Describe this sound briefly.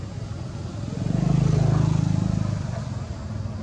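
Steady outdoor background noise.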